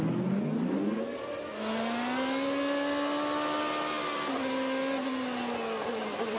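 Race car engine from the broadcast, its note rising in pitch, then after a cut about one and a half seconds in, a GP2 car's V8 heard onboard: the revs climb and hold, then fall away steadily as the car slows.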